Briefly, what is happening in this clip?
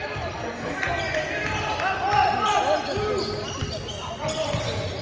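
Basketball game ambience in a gym: a basketball bouncing on the hardwood court, mixed with shouting voices of players and spectators, echoing in the large hall.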